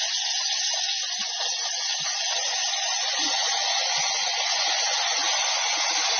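Wet tomato-onion masala paste sizzling in hot oil in an aluminium pressure cooker, a loud, steady hiss of frying as it is stirred.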